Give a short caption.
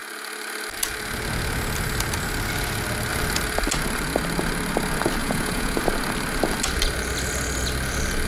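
Old-film style noise.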